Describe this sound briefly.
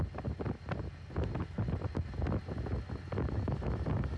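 Heavy wind buffeting the microphone on a moving motorcycle, over the steady low drone of the motorcycle engine at cruising speed.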